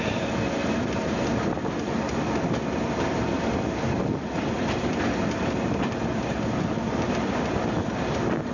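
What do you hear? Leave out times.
Class 09 diesel shunter under way, its English Electric six-cylinder diesel engine running steadily along with the rumble of wheels on the rails.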